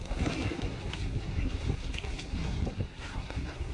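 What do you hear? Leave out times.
Mountain bike riding a rough dirt trail: tyres rumbling over the ground and the bike rattling with frequent short clicks, with wind buffeting the action-camera microphone.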